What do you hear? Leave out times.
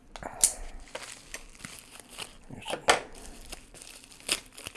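Thin plastic packaging bag crinkled and torn open by hand, a run of sharp crackles and rips.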